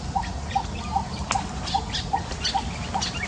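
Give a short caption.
Bird calls.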